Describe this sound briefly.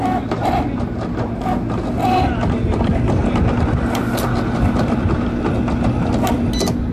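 Cricut cutting machine running a cut: its carriage motors whir and whine in shifting spurts.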